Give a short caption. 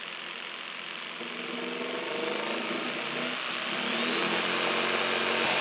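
Corded jigsaw cutting through plywood.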